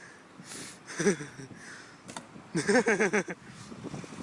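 A person laughing: a short laugh about a second in, then a louder burst of rapid, pulsing laughter near three seconds in.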